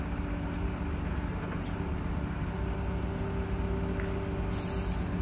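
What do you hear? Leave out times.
Heavy-haul truck diesel engines running with a steady low drone as an oversize-load convoy moves slowly past.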